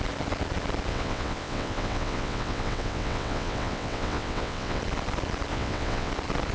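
Steady hiss of broad noise, even and unbroken, with a faint steady hum beneath it.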